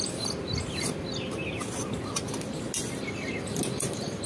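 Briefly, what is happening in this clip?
Small birds chirping repeatedly in the background over soft handling of folded cotton cloth and a metal ruler.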